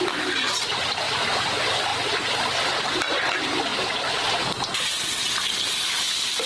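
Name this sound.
water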